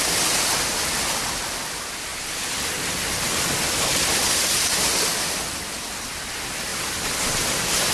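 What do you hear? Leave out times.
Gentle surf.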